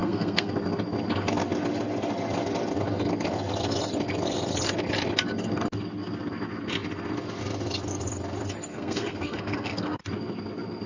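Drill press running steadily, its bit cutting through a steel cleaver tang and wooden handle scales with scratchy grinding over the motor hum. The sound drops out for an instant about nine and a half seconds in.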